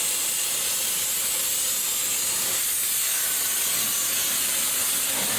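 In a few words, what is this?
steam locomotive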